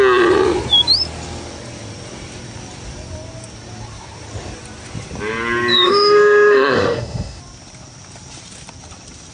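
Cattle mooing twice: one call at the start lasting about a second, and a longer one about five and a half seconds in.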